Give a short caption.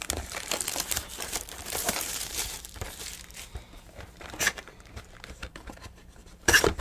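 Plastic wrapping being torn and crinkled off a box of trading cards, in irregular crackling bursts with short pauses between them.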